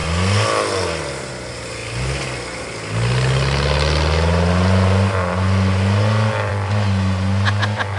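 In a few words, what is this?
4x4 engine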